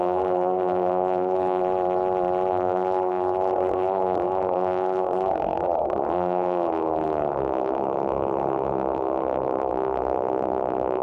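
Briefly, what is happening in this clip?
Chainsaw running at full throttle in a chainsaw mill, ripping a lengthwise cut through a red cedar log.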